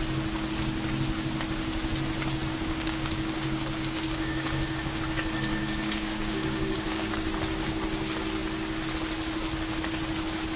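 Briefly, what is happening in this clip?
Steady rain falling, with scattered individual drop clicks, over low tones held steady underneath.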